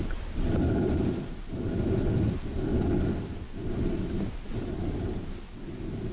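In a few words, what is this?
underwater swimming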